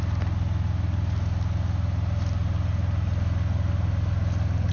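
Pickup truck engine idling: a steady low rumble with an even pulse.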